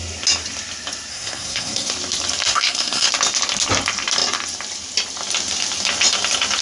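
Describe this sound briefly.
Panipuri puris deep-frying in hot oil in a steel kadai.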